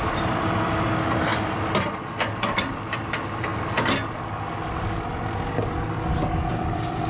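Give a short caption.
Tractor diesel engine running steadily, with intermittent sharp metallic clunks and knocks as the round baler's net-wrap compartment cover and fittings are handled.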